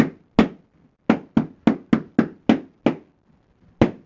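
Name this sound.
balloon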